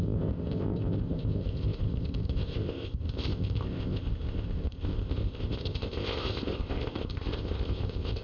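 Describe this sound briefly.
Wind buffeting a bike-mounted camera's microphone, over the rattle and chatter of a Cannondale Perp mountain bike running fast down a rough dirt and gravel trail, with frequent sharp clacks as it hits bumps.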